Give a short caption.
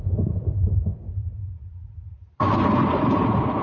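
Soundtrack of an LED light-installation video.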